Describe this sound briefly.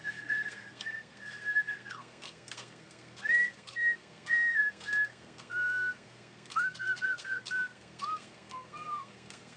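A person whistling a tune in clear single notes, with phrases that slide up into their first note.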